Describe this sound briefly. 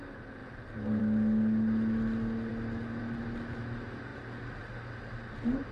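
BMW E36 328i's 2.8-litre straight-six engine under hard driving, its note rising as it accelerates and falling as it eases off, over steady road and tyre noise.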